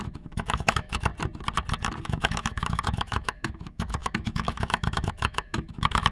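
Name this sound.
clicking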